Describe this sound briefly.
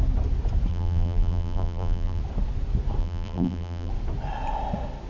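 Scattered knocks and clicks of fishing gear being handled in an aluminum fishing boat, over a low steady rumble.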